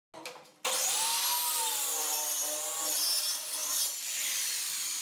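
Handheld circular saw cutting through a laminated board along a clamped straightedge guide, its motor whine dipping and recovering in pitch as the blade takes the load. The cut starts abruptly about a second in, after a brief fainter sound.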